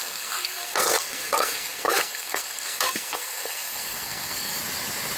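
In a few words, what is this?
wok stir-frying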